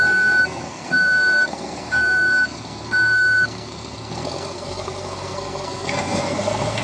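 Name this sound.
bulldozer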